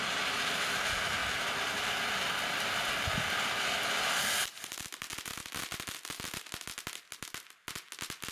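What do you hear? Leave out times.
TNT "Always" ground fountain firework spraying sparks with a steady loud hiss.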